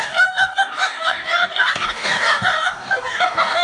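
Hearty high-pitched laughter in quick breathless bursts, about four or five a second, with no pause.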